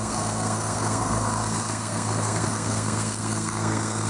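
Portable fire pump's small petrol engine running steadily while it drives water through the hoses, with the hiss of water jets from the nozzles.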